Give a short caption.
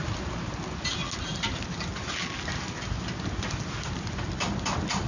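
Metal tongs clicking and scraping while handling a pan of grilled frogs.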